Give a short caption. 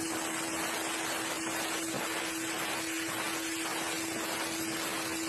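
Compressed-air blast gun hissing steadily as it blasts carbon deposits off engine piston crowns, over a constant low hum.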